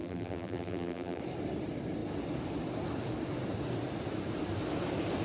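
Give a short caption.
Pacific Ocean surf breaking over rocks and washing up a sandy beach.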